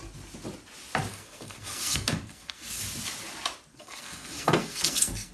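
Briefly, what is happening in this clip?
A cardboard product box being opened and unpacked by hand: cardboard rubbing and scraping, with scattered knocks.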